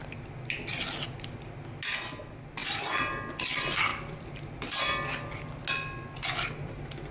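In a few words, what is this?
spatula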